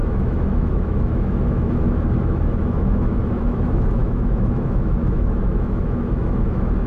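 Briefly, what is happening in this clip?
Steady road noise heard inside a moving car's cabin: a continuous low rumble of tyres and engine while cruising at road speed.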